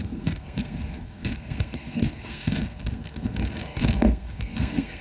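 Pennies clicking lightly against one another, irregular short clicks as a finger pushes along a row of coins and lifts one out.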